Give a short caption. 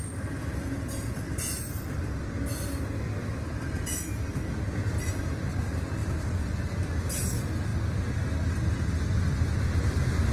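Freight cars of a long mixed freight train rolling past close by.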